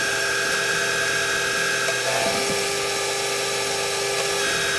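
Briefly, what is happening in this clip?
Metal lathe turning a steel pulley blank to diameter: the chuck spinning while the cutting tool takes a pass, a steady high hiss with a whine.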